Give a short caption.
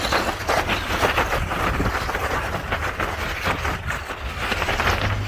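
Toyota Land Cruiser 80 series tyres crawling over loose, broken rock: a continuous crunching and grinding with many sharp cracks and clatters of stones shifting under the tread, over a steady low rumble.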